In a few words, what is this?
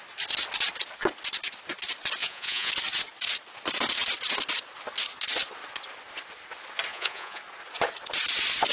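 airbrush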